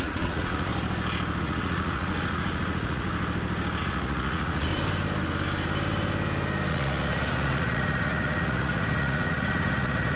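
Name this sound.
mower engine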